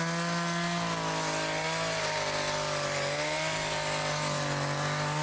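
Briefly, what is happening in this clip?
Hedge trimmer running while cutting back a bed of dead ornamental grass.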